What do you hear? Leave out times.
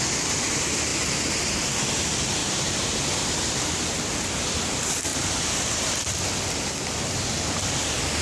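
River water pouring over an inflatable weir and rushing through the churning tailwater below: a steady, unbroken rush of water.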